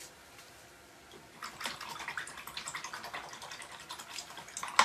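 A paintbrush swished in a cup of rinse water, splashing and clicking against the cup, ending with two sharp clicks.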